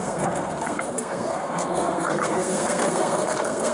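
Steady outdoor noise with faint rustling and a few light knocks: the handling noise of a body-worn camera as its wearer moves while hauling on a rope.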